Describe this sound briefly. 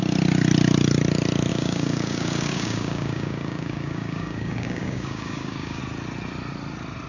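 Motor vehicles driving past on a street.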